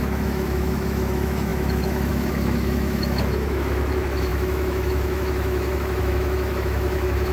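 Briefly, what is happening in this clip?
IMT 539 tractor's three-cylinder diesel engine running steadily, heard from inside the cab.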